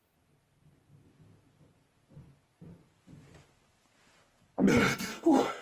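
A man breaks a held breath with two loud, coughing exhalations about five seconds in, the second falling in pitch. Before them there are only a few faint, low sounds.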